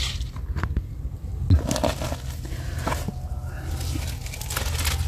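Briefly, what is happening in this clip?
Grapevine leaves and stems rustling and crackling as dark grape bunches are picked by hand, with scattered sharp snaps.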